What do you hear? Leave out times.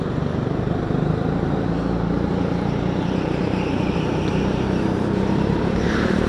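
Go-kart engine running hard from onboard, its revs rising and falling through the corners.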